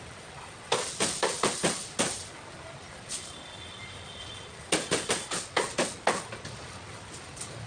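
A cleaver chopping roast chicken on a chopping board: two quick runs of about seven chops each, a few seconds apart.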